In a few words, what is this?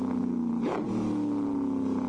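truck exhaust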